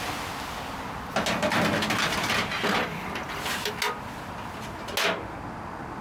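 Hands working at a kerosene fan heater's side and fuel compartment. There is a run of clatter, then several separate sharp clicks about two and a half, three and a half and four and a half seconds in, over a low steady hiss.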